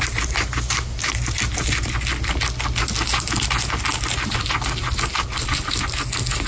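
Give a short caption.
Two guinea pigs chewing and tearing fresh celery stalks and leaves: quiet, rapid crisp crunching and snapping clicks, over a steady low hum.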